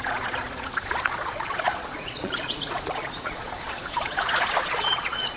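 Soft lapping and trickling of shallow water among reeds, with many small scattered clicks and ticks.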